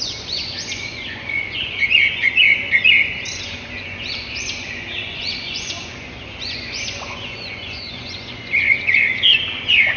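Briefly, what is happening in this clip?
Small birds chirping, high quick calls coming in repeated bursts with quieter chirping between them.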